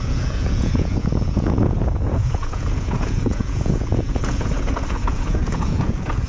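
A cross-country mountain bike descending fast on a dirt trail: tyres rolling over dirt and rocks with many small knocks and rattles from the bike over bumps, under steady wind rushing over the microphone.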